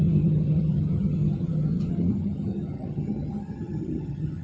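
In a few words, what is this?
jet engine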